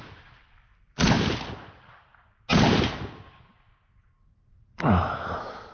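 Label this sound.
rifle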